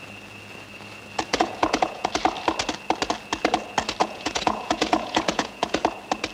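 A horse's hooves clip-clopping at a quick, uneven pace as it approaches, starting about one and a half seconds in.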